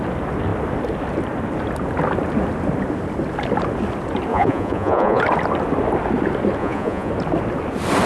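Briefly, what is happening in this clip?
Low, muffled underwater rumble.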